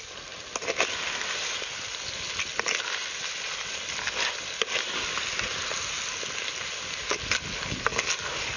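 Crab pieces sizzling steadily in hot oil in a clay pot, stirred with a coconut-shell ladle that makes scattered sharp clicks and scrapes against the shells and the pot.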